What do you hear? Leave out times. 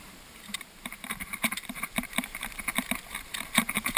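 Irregular scuffs, knocks and rustling of a climber scrambling over rock.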